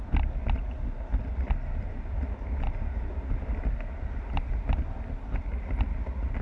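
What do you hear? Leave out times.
G scale model train running along its track, heard from a wagon in the train: a steady low rumble with many irregular clicks from the wheels over the rail.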